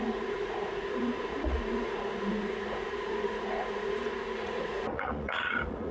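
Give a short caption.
Barista work at an espresso bar: a steady background hum with light knocks.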